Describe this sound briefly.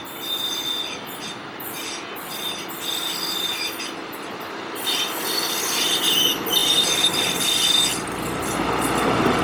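Hi-rail rail inspection truck running on the rails towards and past the listener.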